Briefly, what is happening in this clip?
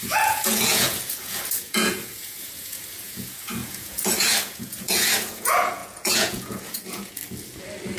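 Metal spatula scraping and knocking against a metal kadai as boiled whole green moong is stirred and fried in onion-tomato masala, over a frying sizzle.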